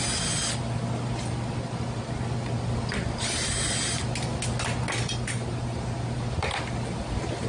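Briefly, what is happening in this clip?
Cordless drill-driver running in a few short bursts to back out the screws on a brush cutter's Zenoah engine housing, with sharp metallic clicks and clinks of parts and tools being handled in between, over a steady low hum.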